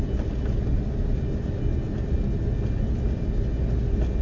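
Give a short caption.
Steady low rumble inside the cabin of an Airbus A330-300 airliner, from its jet engines and the moving airframe.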